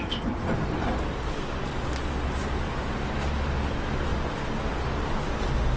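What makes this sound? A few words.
background noise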